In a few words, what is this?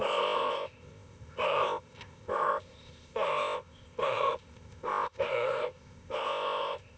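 meerkat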